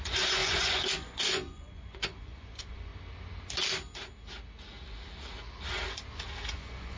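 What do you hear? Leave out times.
Cordless electric driver running in a few short bursts, with clicks and rattles between, as it winds a greased thread-repair tap in and out to re-cut the damaged NOx sensor thread in the exhaust pipe.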